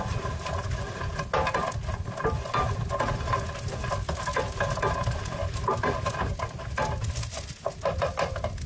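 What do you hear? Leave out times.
Wooden spatula stirring and scraping toasting baguette cubes around a ceramic nonstick skillet: a busy clatter of dry bread pieces tapping and sliding on the pan over a light sizzle.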